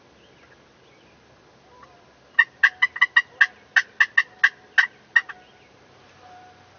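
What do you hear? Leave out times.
Turkey yelping.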